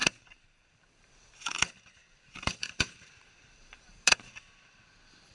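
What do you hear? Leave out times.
Fireworks shells firing from mortar racks close by, hand-lit one after another: a rapid, irregular series of sharp bangs.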